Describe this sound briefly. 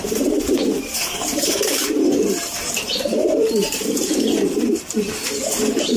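Domestic pigeons of a breeding pair cooing over and over, one low rolling coo after another with hardly a pause.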